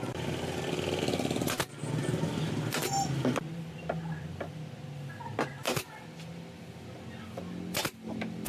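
Pneumatic nail gun firing about seven sharp shots, one to two seconds apart and some in quick pairs, as nails are driven into a pine brace.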